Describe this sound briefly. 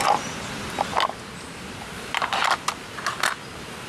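Camping utensils and small tools clicking and knocking against a clear plastic organiser box as they are handled, lifted out and put back.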